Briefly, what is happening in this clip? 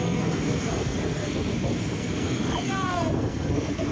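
Wind buffeting the microphone.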